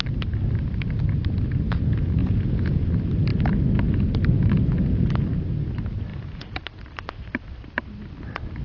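Mountain bike riding down a rough trail: wind rushing over the microphone and the tyres rolling, with many scattered clicks and rattles from the bike and the trail surface. The rush swells about a second in and eases about two-thirds of the way through.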